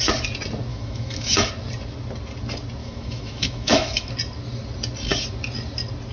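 Chef's knife slicing through acorn squash and knocking down onto a plastic cutting board: a few sharp, irregularly spaced knocks, the loudest about four seconds in.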